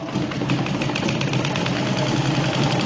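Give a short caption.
Sewing machine stitching through lehenga fabric, running fast with a rapid, even needle rhythm.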